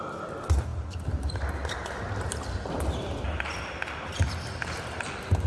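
Table tennis rally: the ball clicks sharply off the bats and the table in an irregular series, loudest about half a second in and again near the end. Low thuds of the players' footwork on the floor follow the hardest strokes.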